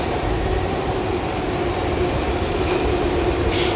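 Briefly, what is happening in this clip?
R62A subway car running at speed through a tunnel, heard from inside the car.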